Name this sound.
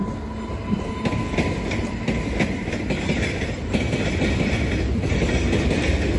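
freight train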